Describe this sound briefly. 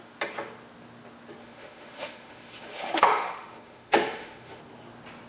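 Scattered clicks and knocks of hand tools and metal door parts being handled in an open car door.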